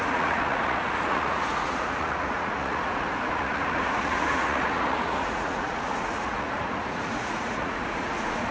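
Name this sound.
street traffic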